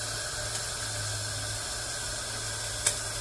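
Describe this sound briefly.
Steady hiss of a flatbread cooking on a hot griddle on a gas stove.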